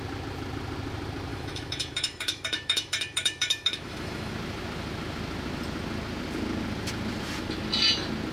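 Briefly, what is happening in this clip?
Steady low mechanical hum of a machine running.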